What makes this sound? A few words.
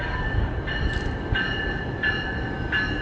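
locomotive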